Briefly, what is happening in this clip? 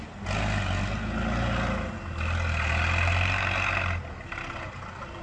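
Trial truck's diesel engine revving hard in three short bursts.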